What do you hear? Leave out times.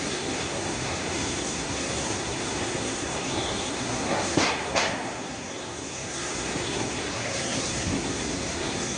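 Steady, loud din of workshop machinery running, with high-pitched whining tones over a noisy rumble.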